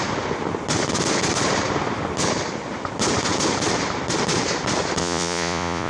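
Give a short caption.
Aerial fireworks display.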